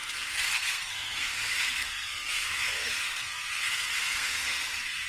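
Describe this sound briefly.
Philips Norelco OneBlade electric trimmer-shaver buzzing as it is drawn in repeated strokes through neck and jaw stubble, cutting the beard.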